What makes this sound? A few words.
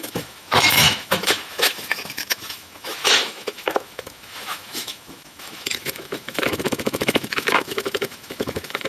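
bandsaw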